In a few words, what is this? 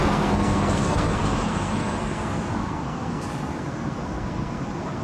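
vehicle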